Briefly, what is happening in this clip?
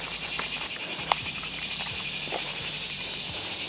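Insects in summer woodland making a dense high hiss, with footsteps crunching on a dirt path.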